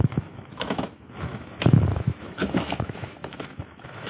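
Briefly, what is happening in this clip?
Cardboard boxes rustling, scraping and knocking irregularly as cats shift about on them.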